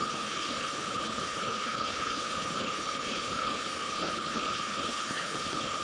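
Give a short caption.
Sawmill band saw running at a steady pitch with a constant high whine while it rips a log lengthwise into slabs.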